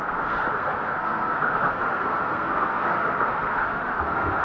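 Whitewater rapid rushing steadily around a kayak running down it.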